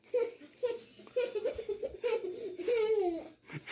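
A young child laughing in repeated short, high-pitched bursts, with a longer falling squeal of laughter about three seconds in.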